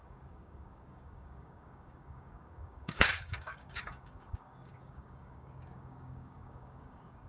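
A single air rifle shot, a sharp crack about two and a half seconds in, followed within the next second by a few lighter clicks. A small bird gives a short falling chirp three times in the background.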